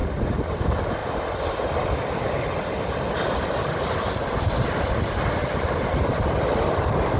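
Ocean surf breaking and washing up a sandy beach: a steady rushing hiss that swells a little about halfway through. Wind rumbles on the microphone underneath.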